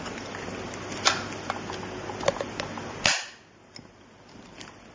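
Plastic power adapter being handled, with a few light clicks, then one sharp, loud snap a little over three seconds in as the interchangeable plug clip is pushed home onto the adapter.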